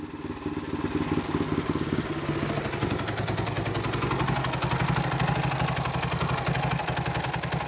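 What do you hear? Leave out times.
Husqvarna 610 supermoto's single-cylinder four-stroke engine running on the stand.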